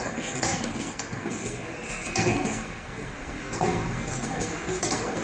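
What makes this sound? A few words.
vegetable peeler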